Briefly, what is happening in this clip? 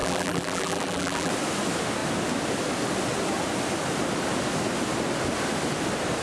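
River in flood: fast, muddy floodwater rushing and churning, with a loud, steady noise of water. The water surges and sprays against the side of a bridge.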